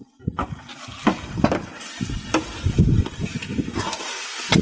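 A big batch of eggs sizzling in a wide thin metal tray, with a metal spatula scraping and tapping against the tray in short strokes. The loudest tap comes just before the end.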